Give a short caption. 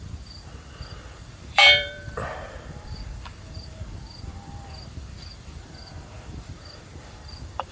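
Crickets chirping in a steady, even rhythm.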